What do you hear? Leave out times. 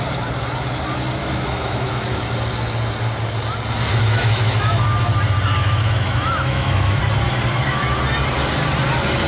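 Diesel engines of several large combine harvesters running hard under load.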